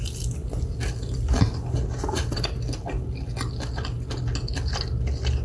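A person chewing a bite of honey barbecue chicken wing, with many small quiet mouth clicks and one slightly louder click about one and a half seconds in.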